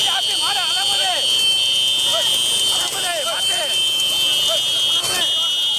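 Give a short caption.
Men shouting over the engines of a pack of motorcycles riding behind a racing bullock cart, with a steady high horn-like tone held under the shouting.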